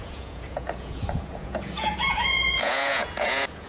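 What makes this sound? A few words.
rooster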